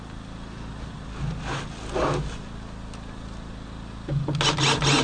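Power drill driving screws into wooden deck boards, running briefly near the end, over a steady low engine hum in the background.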